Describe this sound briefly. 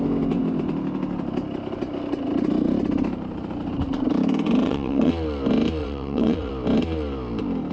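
Small off-road vehicle engine running along a rough trail, its revs rising and falling over and over, with some clattering from the bumpy ground.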